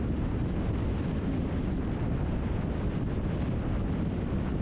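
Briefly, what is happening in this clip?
Heavy wind buffeting the microphone over the steady rumble of a moving vehicle.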